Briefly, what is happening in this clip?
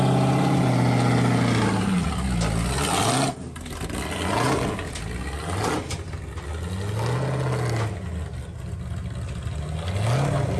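A Crown Victoria burnout car's V8 revving through a side-exit exhaust pipe.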